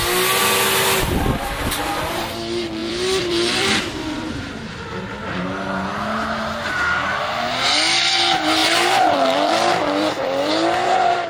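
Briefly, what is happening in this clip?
Nissan Skyline R33's turbocharged RB25 straight-six, heard from inside the cabin, revving up and down in quick swings through a drift, with tyres squealing.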